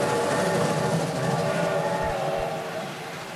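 Train sounds: a long whistle chord of several steady held tones over a low rumble.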